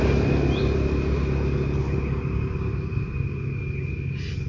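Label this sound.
vehicle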